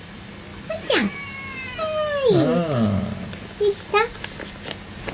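A domestic cat meowing: a quick falling mew, then a longer meow about one and a half seconds in that slides down in pitch and wavers, and a short chirp-like call near the end.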